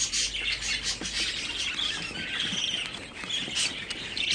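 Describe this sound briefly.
Budgerigar chicks cheeping over and over in rapid high chirps, the begging calls of hungry nestlings waiting to be hand-fed.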